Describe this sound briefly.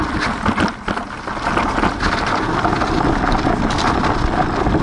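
Mountain bike ridden over leaf-covered dirt singletrack: steady wind rushing on the microphone, with tyres rolling over dry leaves and the bike knocking and rattling over bumps.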